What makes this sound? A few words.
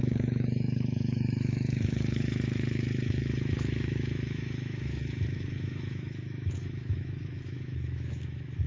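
vehicle engine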